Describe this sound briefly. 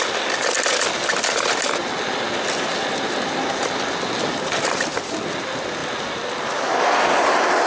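Road and wind noise while riding a folding electric scooter.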